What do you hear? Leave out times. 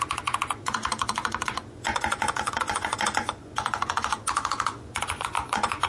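Typing on a stock Yunzii KC68 mechanical keyboard fitted with Gateron Yellow linear switches: quick runs of keystrokes broken by short pauses.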